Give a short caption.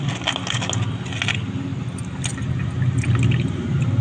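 Dry multani mitti (Fuller's earth) flakes being dropped into and squeezed by hand in a steel bowl of water: short splashes and crackles of the clay pieces, with bangles on the wrist clinking. A steady low hum runs underneath.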